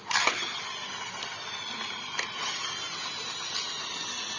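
Friction motor of a plastic toy monster truck whirring as its wheels spin freely, the whine falling slowly as the flywheel winds down, after a plastic clack near the start.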